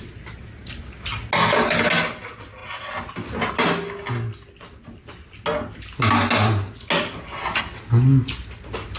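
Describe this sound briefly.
Eating sounds: chopsticks and metal spoons clicking and scraping against bowls and a pan, with mouth sounds of eating spicy stir-fried octopus, in scattered irregular bursts.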